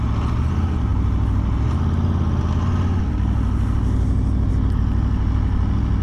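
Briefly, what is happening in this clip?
Aprilia Tuono motorcycle engine running at low speed, its note shifting a few times as the throttle changes.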